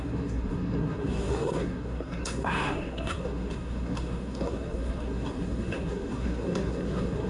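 Close-up eating sounds: a person chewing and sipping sinigang broth from a wooden spoon, with scattered mouth clicks and a few louder smacks about one and a half and two and a half seconds in. A steady low hum runs underneath.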